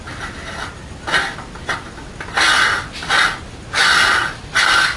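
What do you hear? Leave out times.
Metal parts of a small pellet mill head being handled and fitted.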